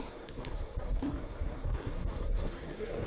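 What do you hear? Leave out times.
Salsa Bucksaw fat bike being ridden over a rough, boggy forest track, with wind on the microphone. Low knocks and rattles come from the bumps, with a few sharp clicks.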